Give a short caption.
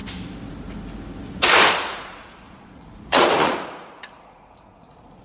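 Single shots from a Smith & Wesson M&P15-22 semi-automatic .22 LR rifle, about ten in all, fired one at a time at an uneven pace.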